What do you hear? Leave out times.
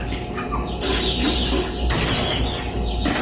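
Twelve-day-old basset hound puppies squeaking and whimpering in short, thin, high cries, over and over. A few brief knocks and rustles of handling break in.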